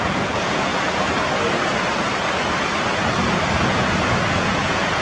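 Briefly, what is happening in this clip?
Heavy rain falling steadily on leaves and rocks: an even, continuous hiss, with a few brief low rumbles.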